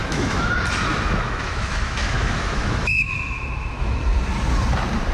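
A referee's whistle blown once in a short, sharp blast about two and a half seconds in, its shrill tone ringing on and fading over about a second. Underneath is the steady noise of the ice rink during play.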